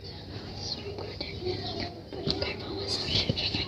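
A girl whispering quietly, with a few faint clicks.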